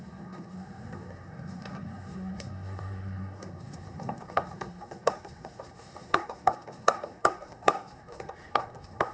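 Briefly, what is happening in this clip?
Hand screwdriver turning screws into the plastic top cover of an Echo PB-265LN leaf blower.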